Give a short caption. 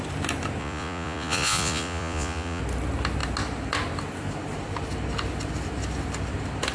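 Scattered small clicks and clinks of screwdrivers and screws on the plastic case of an Epson EB-W01 projector being taken apart.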